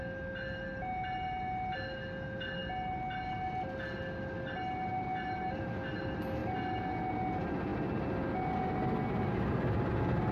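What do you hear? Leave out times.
Railway level-crossing warning alarm sounding a two-tone hi-lo pattern.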